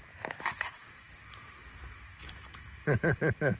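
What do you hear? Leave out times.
A quiet stretch broken by a few faint, short clicks and knocks.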